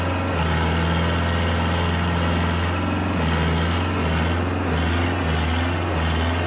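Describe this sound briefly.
Kubota MU4501 tractor's diesel engine running loud and steady, its note shifting up and down repeatedly, with the tractor stuck in mud.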